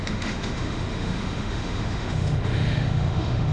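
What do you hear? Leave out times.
Scattered light metallic clicks and taps from a piston ring compressor and a piston with freshly oiled rings being handled and fitted.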